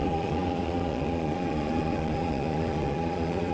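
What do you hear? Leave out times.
Parked Airbus A320's auxiliary power unit running, a loud steady whine with two held tones over a constant hum.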